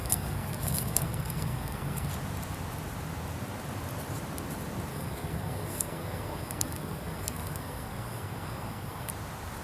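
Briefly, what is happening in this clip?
Fire steel scraped with a striker to throw sparks into dry grass tinder: several short rasping scrapes.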